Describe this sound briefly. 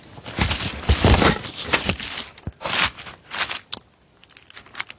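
Irregular close rustling and crunching, coming in uneven bursts.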